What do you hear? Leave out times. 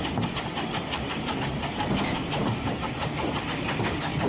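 A steam locomotive running at the head of a passenger train: its exhaust and steam hiss mixed with the clickety-clack of carriage wheels over the rail joints, heard from an open carriage window.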